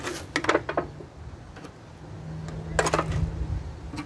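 Dishes and kitchen utensils clattering: a cluster of quick knocks and clinks about half a second to half a second in, and another about two and a half seconds in.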